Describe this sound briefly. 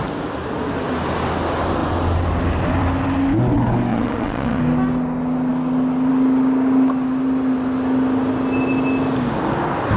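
Sports-car engines revving and accelerating past, their pitch climbing and falling over several passes.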